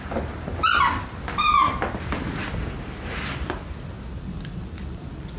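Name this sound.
puppy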